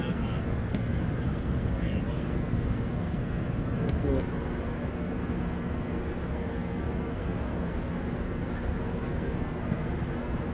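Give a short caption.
Steady hum and rumble of a large indoor stadium's ambience, with faint distant voices and a couple of light clicks.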